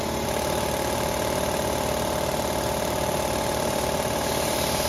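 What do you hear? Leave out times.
Upright Sanborn air compressor running steadily while a snow tube is filled through an air hose.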